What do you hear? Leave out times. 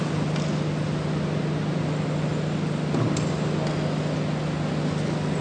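Steady low background hum over a noisy room tone, with a few faint short clicks.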